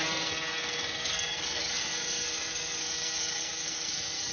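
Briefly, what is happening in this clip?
Heavy thuds and clanks over a low rumble.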